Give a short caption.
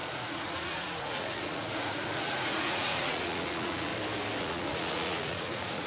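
A pack of dirt late model race cars' V8 engines running at racing speed, many engine notes rising and falling over one another.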